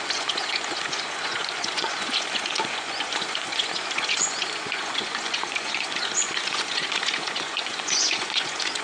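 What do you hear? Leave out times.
Mutton vadas deep-frying in a kadai of hot oil: a dense, steady sizzle and crackle.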